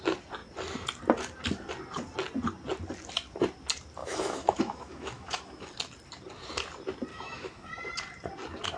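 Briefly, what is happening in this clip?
Close-up eating sounds: crisp crunching bites of raw cucumber and wet chewing of rice and mutton curry.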